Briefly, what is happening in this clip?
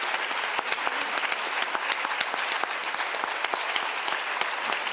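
A large audience applauding steadily.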